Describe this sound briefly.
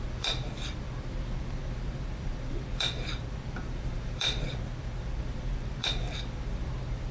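Kitchen knife slicing a ripe banana on a ceramic plate.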